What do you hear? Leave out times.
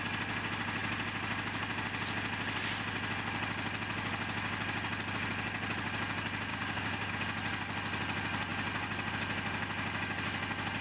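Gravely tractor engine running at a steady speed.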